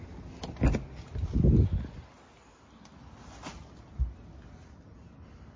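Mercedes car door being opened by hand: a sharp latch click about a second in, then a dull thump. Another click and a short knock follow near the middle.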